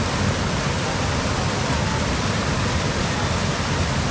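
A river's water rushing steadily, an even, unbroken noise.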